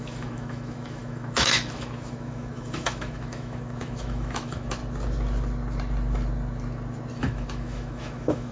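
Plastic clicks and knocks from a Tupperware hand-cranked rotary drum grater being handled and taken apart, with one loud knock about one and a half seconds in and a few lighter clicks later. A steady low hum runs underneath.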